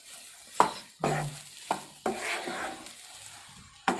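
Wooden spatula stirring and breaking up cooked, fluffed semolina (rava) in a kadhai, scraping along the pan with about four sharper knocks of the spatula against it.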